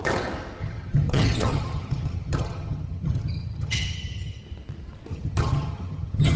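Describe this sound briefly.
A squash rally on a glass court.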